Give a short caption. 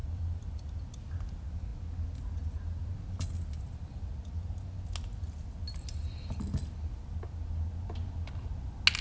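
Light metallic clicks and clinks of a hex screwdriver and small socket-head screws being worked into a drone's frame, over a steady low hum.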